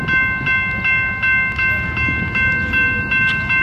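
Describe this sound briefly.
Railroad crossing bell ringing in a steady pulse while a BNSF freight approaches.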